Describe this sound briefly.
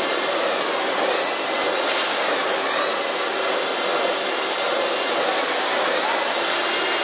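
Leadwell MCV 1300iS vertical machining centre milling a metal block with an end mill under heavy flood coolant: a loud, steady hiss of cutting and coolant spray with a faint hum underneath. A very high whine dips and returns several times.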